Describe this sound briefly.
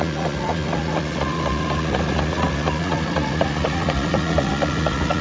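Caterpillar AP655F tracked asphalt paver running steadily as it crawls along: a constant diesel hum with a fast, even run of light clicks from its crawler tracks.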